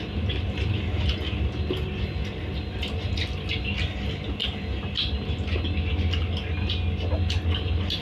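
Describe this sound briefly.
Eating at a meal: scattered small clicks and clinks of spoons and hands on plates, and crunching of crispy fried anchovies.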